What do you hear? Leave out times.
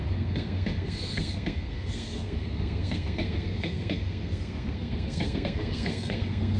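High Speed Train with Class 43 diesel power cars running past and away, a steady engine drone with the wheels clicking over rail joints and pointwork.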